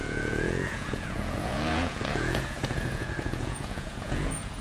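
Trials motorcycle engine revving in short bursts as the bike is ridden up over rocks, rising sharply in pitch twice.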